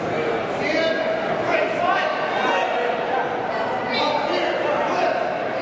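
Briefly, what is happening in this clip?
Crowd at a wrestling tournament in a large echoing gym: many overlapping voices talking and shouting.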